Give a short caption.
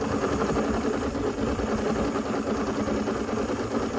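Mercury Black Max 135 two-stroke V6 outboard idling steadily, warmed up, while its idle timing is being adjusted.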